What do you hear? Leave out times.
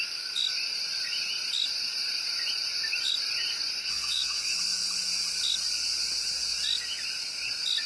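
Rainforest night chorus of coqui tree frogs and insects: a steady high insect drone under many overlapping short rising frog calls.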